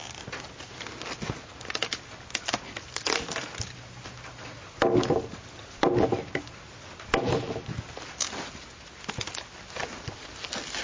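A hatchet chopping into a resinous pine slab: about half a dozen sharp, irregularly spaced strikes as it splits off strips of sapwood, with the wood cracking and splintering between blows.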